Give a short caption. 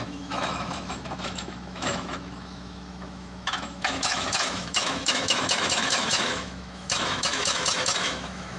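Excavator-mounted SAT800 hydraulic rock breaker hammering its chisel into rock.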